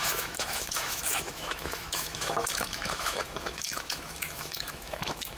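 Close-miked eating: a person biting and chewing skin and meat off a goat leg bone, with frequent, irregular wet smacking clicks.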